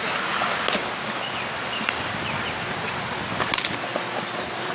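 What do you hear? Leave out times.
Sharp, isolated pops of baseballs smacking into leather gloves during infield throwing and fielding, about eight in all at irregular intervals, over a faint steady outdoor hush.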